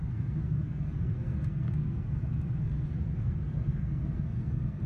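Cabin noise of a Boeing 787-9 taxiing, heard inside the cabin: a steady low rumble from the engines at idle and the airliner rolling along the taxiway.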